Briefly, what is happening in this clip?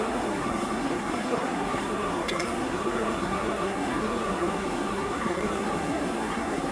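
Steady faint hiss with a low hum and a thin, faint tone: background room noise.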